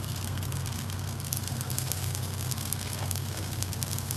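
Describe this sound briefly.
Yaki-manju, skewered steamed buns glazed with sweet miso sauce, sizzling and crackling on a grill.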